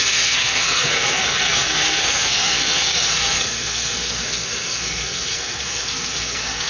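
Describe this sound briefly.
Swai catfish fillets frying in hot vegetable oil in a pan.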